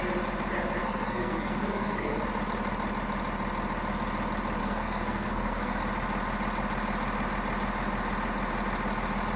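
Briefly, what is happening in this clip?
Underfloor diesel engine of a Class 170 Turbostar idling steadily, an MTU six-cylinder turbocharged unit, heard close beside its turbocharger and exhaust.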